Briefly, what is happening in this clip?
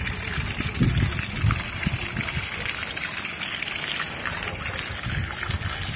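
A steady rushing hiss with an irregular low rumble underneath.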